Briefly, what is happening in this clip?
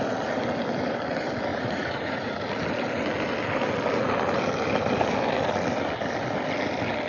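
Ball-bearing wheels of a carrinho de rolimã cart rolling fast down an asphalt road.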